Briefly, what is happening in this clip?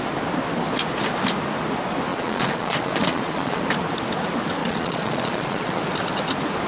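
Scattered faint metallic clicks and light taps as a pointed metal tool is set into and lifted from the holes of a metal plate clamped in a vise.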